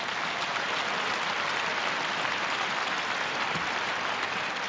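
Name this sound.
crowd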